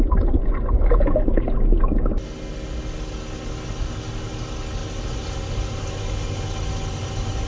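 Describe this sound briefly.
Muffled underwater sound of a swimming pool.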